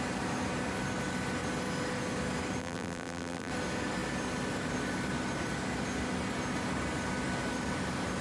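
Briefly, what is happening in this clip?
Horizontal baler for coconut fibre running with a steady hum.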